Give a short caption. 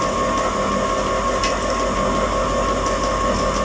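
Electric ice cream maker running steadily as it churns, a constant motor hum with a thin steady whine. A couple of light clicks sound over it.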